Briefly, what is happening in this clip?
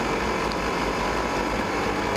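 Sport modified dirt-track race car's V8 engine heard from inside the cockpit, running hard at racing speed, its pitch repeatedly rising and falling as the car goes round the laps.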